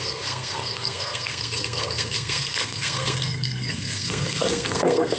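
Charcoal lumps and a foil packet handled in a metal barbecue grill, with scattered clicks and a sharp knock about four and a half seconds in that is the loudest sound. Insects chirp in rapid even pulses throughout over a low hum.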